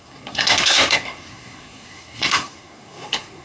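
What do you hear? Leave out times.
Metal clicks, clanks and rattles as a metal ladder guard is handled and clamped onto the foot of a metal extension ladder.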